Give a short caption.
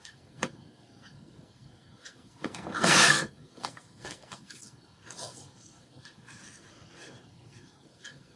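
Paper being handled and slid across a craft mat: a string of short rustles and scrapes with small taps.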